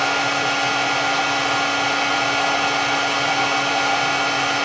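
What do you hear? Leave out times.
Electric heat gun running steadily, its fan blowing with a constant motor hum, heating a heat-shrink butt connector so the tubing shrinks onto the wire.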